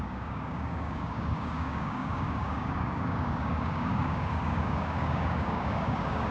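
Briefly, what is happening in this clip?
Distant rumble of an approaching BNSF loaded coal train led by GE ES44AC locomotives, still far off, mixed with wind noise. It grows slowly louder.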